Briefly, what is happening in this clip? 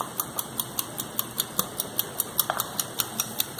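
Antique 1910 German automaton pocket watch ticking, a faint, rapid and even beat, with a few louder clicks from fingers handling the nickel case.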